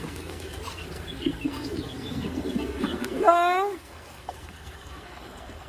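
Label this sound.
goose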